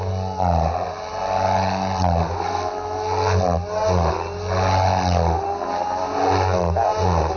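Goblin 500 Sport electric RC helicopter in flight: its main rotor and motor make a loud, pitched whine whose pitch dips sharply and climbs back about seven times as it manoeuvres, the loudness swelling with each change.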